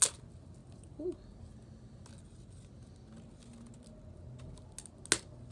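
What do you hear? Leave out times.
Cork bark being handled out of a plastic bag and against a clear plastic tub.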